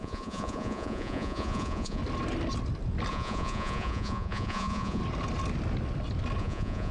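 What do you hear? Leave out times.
Mountain bike ridden fast down a dirt forest trail.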